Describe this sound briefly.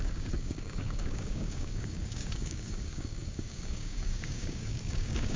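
Mountain bike riding fast down a dirt singletrack: wind rushing over the microphone, tyre noise on the dirt, and the bike rattling with frequent clicks and knocks.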